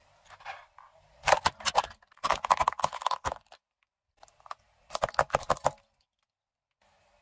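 Brittle objects cracking and crunching under a car tyre, in three separate bursts of rapid sharp cracks.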